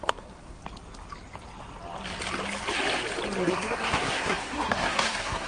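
Shallow river water splashing and sloshing, coming in about two seconds in and getting louder, as a large crocodile slides off a mud bank into the river. A sharp click just after the start.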